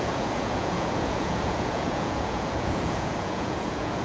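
Suburban electric train (elektrichka) running along the line, heard from inside the carriage: a steady, loud rushing noise.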